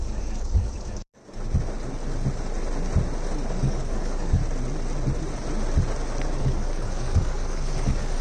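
Heavy rain falling on a car's roof and windows, heard from inside the car: a dense steady patter with irregular low thuds of large drops. The sound cuts out for a moment about a second in.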